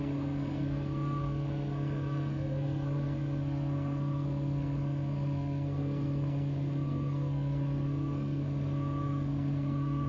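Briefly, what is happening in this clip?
A motor droning steadily at one unchanging pitch, with no revving or pauses.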